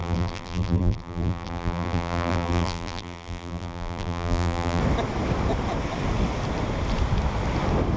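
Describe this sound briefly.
Storm waves breaking and washing over a rock shoreline, with strong wind buffeting the microphone in gusts and a few brief lulls.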